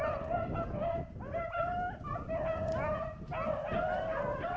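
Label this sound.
beagles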